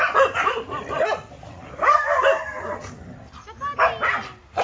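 Dogs barking in several short bursts, with some talk mixed in.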